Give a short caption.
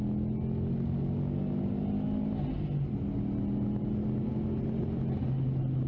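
Version 5 Subaru Impreza WRX STI's turbocharged 2.0-litre flat-four engine under way, heard from inside the cabin. The revs climb and fall back several times as the car drives along.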